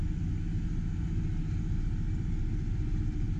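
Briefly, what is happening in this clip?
John Deere 8650 four-wheel-drive tractor's six-cylinder diesel engine running steadily under load while it pulls a grain cart.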